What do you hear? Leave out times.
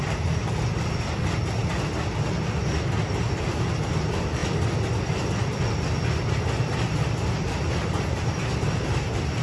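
Freight container wagons rolling past on the rails: a steady rumble of wheels and bogies with dense clicking.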